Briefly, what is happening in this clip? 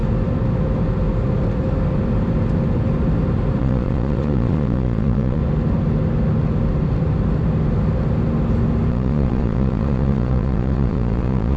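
Steady cabin noise inside an Airbus A319 in flight: a constant rumble of engines and airflow with a steady hum.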